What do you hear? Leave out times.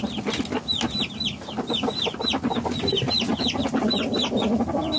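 Chickens clucking and chattering: long runs of quick, high, falling calls over lower clucks.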